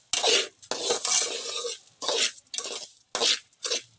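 Long metal spoon stirring and scraping dry roasted semolina and sugar in an aluminium pot, in a series of repeated scraping strokes.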